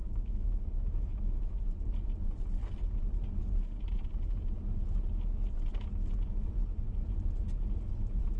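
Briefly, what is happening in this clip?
Chevrolet V8 car driving steadily along a gravel road: a continuous low rumble of engine and tyres.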